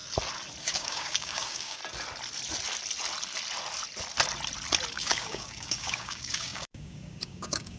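Water running from a hose onto pickled mustard greens in an aluminium colander, with splashing and small clicks as hands squeeze and turn the wet leaves. The greens are being rinsed to take out some of their sourness. The water cuts off suddenly near the end, leaving a quieter background.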